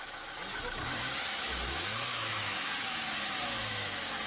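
Ford Scorpio's four-cylinder engine running with the hood open. Its revs rise and fall once about two seconds in, then it settles to a steady run: the engine runs fairly well.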